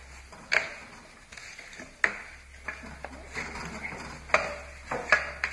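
Rubber strap wrench being worked on a motorcycle's tight spin-on oil filter: irregular sharp clicks and knocks as the handle and strap shift and grip, over a steady low hum.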